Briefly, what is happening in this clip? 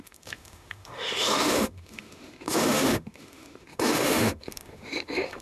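Close-miked eating of fried noodles.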